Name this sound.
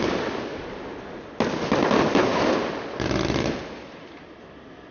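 firework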